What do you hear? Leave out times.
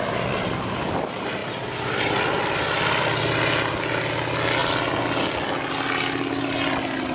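PT-17 Stearman biplane's engine and propeller droning through aerobatic passes.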